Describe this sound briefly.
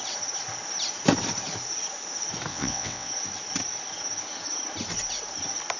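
Steady high-pitched insect chorus, like crickets.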